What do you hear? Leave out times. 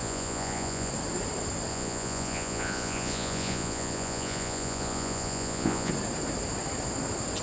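Steady, high-pitched chorus of insects.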